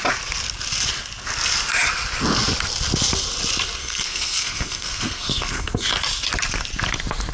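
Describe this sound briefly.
Skateboard rolling on concrete with a steady low rumble, broken by many sharp clacks and knocks from the board and from the camera bumping and rubbing against clothing.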